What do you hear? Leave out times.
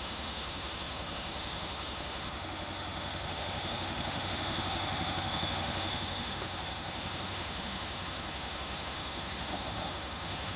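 Sawmill band saw running steadily while a rain tree plank is fed through the blade.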